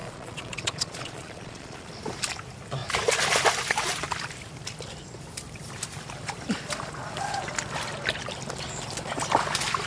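Splashing and sloshing in shallow muddy water as hands and feet move through it, with a louder stretch of splashing about two and a half seconds in.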